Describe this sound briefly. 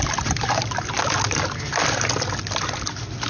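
A grey sand chunk crumbled in the hands, grit pouring and trickling between the fingers into a plastic tub with a steady crackling hiss.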